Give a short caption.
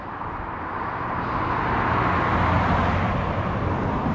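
A car passing by.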